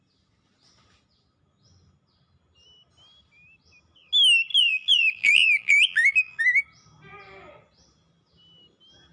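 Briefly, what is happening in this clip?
Oriental magpie-robin singing.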